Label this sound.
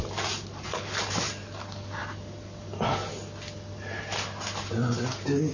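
fizzing vinegar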